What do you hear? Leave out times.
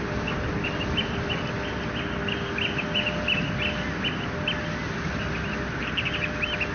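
A flock of birds calling, many short rapid calls overlapping, over a low steady hum.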